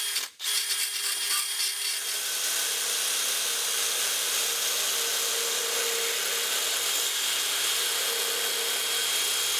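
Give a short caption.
Power drill spinning a grinding burr inside a steel socket, grinding out its inside: a continuous high grinding whir.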